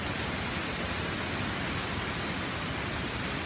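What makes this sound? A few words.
river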